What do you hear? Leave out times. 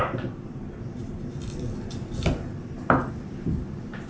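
Kitchen knife knocking against a cutting board as cassava root is cut and peeled: a few sharp knocks.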